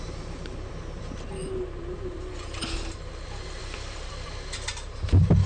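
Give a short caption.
Doosan 4.5-ton forklift at work: a faint steady engine hum with a few light knocks.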